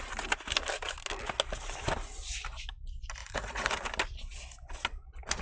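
A small cardboard box being opened and handled by hand, with a run of scrapes, taps and crackles from the cardboard flaps and the clear plastic tray inside.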